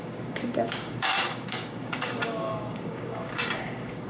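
Small empty glass vials clinking against each other and being tapped and set down on a tabletop: a scatter of sharp clicks and taps, the loudest about a second in.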